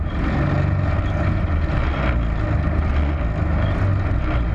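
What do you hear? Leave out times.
Small racing-kart engine idling steadily, heard up close from on board, a continuous low rumble with no revving.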